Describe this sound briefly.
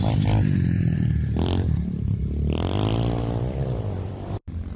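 Small dirt bike engine running and revving up and down, its pitch rising and falling with the throttle.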